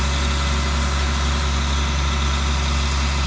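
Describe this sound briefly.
Engine idling sound of a model Scania 8x8 tipper truck, a steady low diesel-like hum.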